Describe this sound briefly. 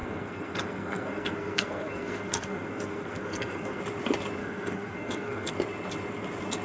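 Close-miked eating sounds: chewing with small wet mouth clicks, and fingers squishing and mixing curry-soaked rice on a plate. A steady low hum runs underneath.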